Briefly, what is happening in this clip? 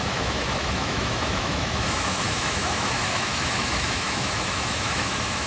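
Waterfall pouring into its rock pool.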